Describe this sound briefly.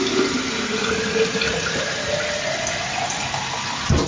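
Water running from a tap into a vase, its pitch rising as the vase fills.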